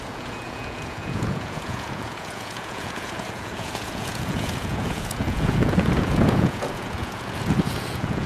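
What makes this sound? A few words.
wind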